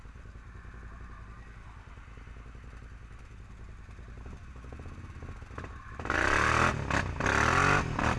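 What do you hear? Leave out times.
ATV engine idling.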